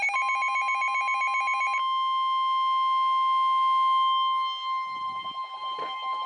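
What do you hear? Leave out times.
Weather radios sounding a severe thunderstorm warning alert.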